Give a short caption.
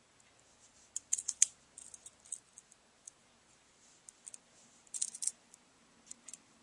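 Small Swiss Army knife being handled, its blades opened and folded: scattered light metal clicks and scratchy handling noise.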